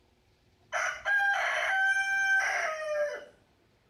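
A rooster crowing once, about a second in: one long call of some two and a half seconds whose pitch drops at the end.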